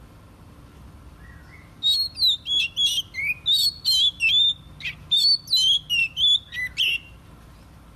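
Oriental magpie-robin singing: a quick run of about a dozen clear, varied whistled notes with sliding pitch, starting about two seconds in and lasting about five seconds.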